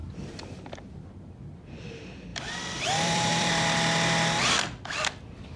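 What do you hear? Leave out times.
Cordless drill boring a hole in wood.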